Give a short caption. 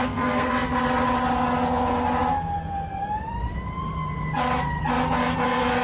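Fire engine siren heard from inside the cab. It winds up quickly.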